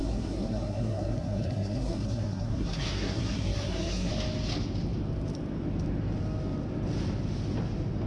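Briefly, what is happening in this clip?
JCB 3DX backhoe loader's diesel engine running under load while the backhoe digs gravel.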